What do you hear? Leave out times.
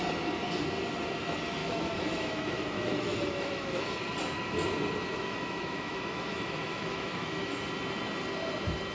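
R142A subway car running and slowing into a station.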